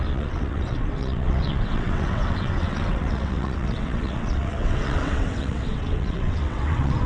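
City street ambience: a steady rumble of road traffic, with the faint sounds of people walking by.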